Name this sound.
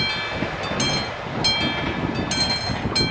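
level crossing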